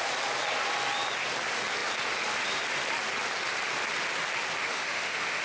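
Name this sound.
crowd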